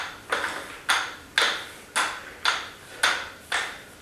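FitRx adjustable dumbbells clicking in a steady rhythm with each forearm curl, about two sharp clicks a second. Each click rings briefly.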